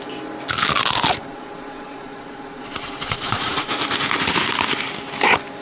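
Close-miked tearing and crackling of fruit being pulled apart and peeled by hand, in two bursts: a short one about a second in and a longer one in the second half, ending in a sharp crack.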